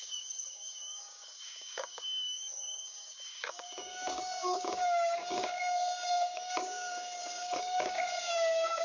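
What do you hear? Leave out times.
Electric random orbital sander with a vacuum hose attached, sanding a wooden frame. A few knocks.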